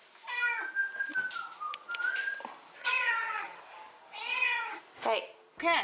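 Domestic cat meowing repeatedly, four or five separate calls a second or so apart.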